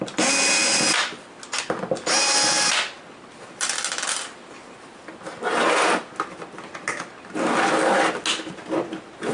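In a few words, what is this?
electric screwdriver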